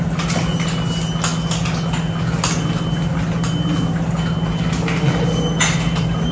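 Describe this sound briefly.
Milking parlour machinery running with a steady hum, with scattered metal clicks and clanks from the milking units.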